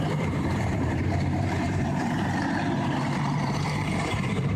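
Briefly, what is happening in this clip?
Engines of tracked armoured vehicles running loudly and steadily as a column of them drives past, with a low engine note that shifts a little in pitch.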